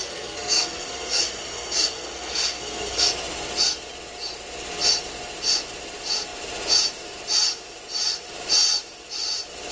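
Accuturn brake lathe's cutting bit lightly scratching the spinning brake drum as it is wound across it, a short scratch repeating evenly a bit under twice a second over the lathe's steady running. The scratch is the sign that the bit is just touching the drum's braking surface.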